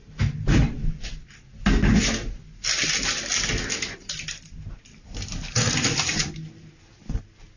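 A hot brownie tin lined with baking paper being handled with a tea towel: two sharp knocks, then the baking paper crinkling twice.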